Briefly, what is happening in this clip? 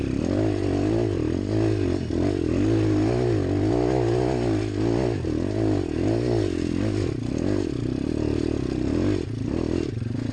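Pit bike with a 140 cc YX single-cylinder four-stroke engine being ridden up a rocky dirt trail, its engine note rising and falling over and over with the throttle. Stones and the bike clatter over the rough ground.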